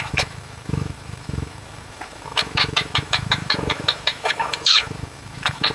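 A domestic cat purring faintly right against the microphone, with runs of quick sharp clicks at about five or six half a second in three bursts; the loudest click comes about four and a half seconds in.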